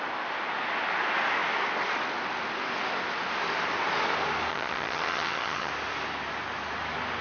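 Street traffic: a rushing noise that swells and fades twice as vehicles pass, with a low engine hum in the middle.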